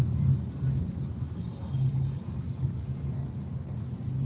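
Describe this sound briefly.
Steady low rumble of background noise, wavering in level, with no speech.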